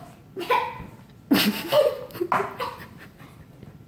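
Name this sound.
cough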